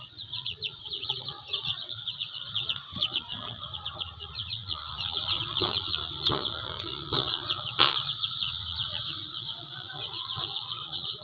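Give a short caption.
A brood of chicks peeping rapidly and continuously, with a hen clucking softly among them over a low steady hum.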